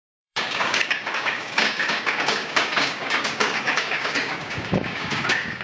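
Hailstones pelting the house, heard from inside: a dense, irregular clatter of hard ticks and knocks that starts about half a second in.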